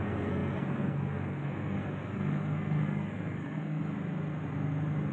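Pakistan Railways ZCU-20 diesel-electric locomotive's engine running as it draws in along the platform, a low steady drone whose pitch steps up a little about one and a half seconds in, over a continuous noisy wash.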